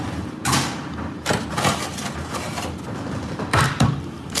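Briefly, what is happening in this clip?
Light kitchen knocks and taps.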